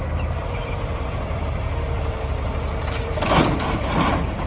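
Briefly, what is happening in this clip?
Diesel engine of a Kenworth T800 truck tractor running steadily, its pitch drifting gently up and down.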